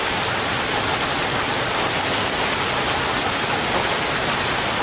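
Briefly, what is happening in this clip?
Thunderstorm rain falling steadily, an even hiss with no break.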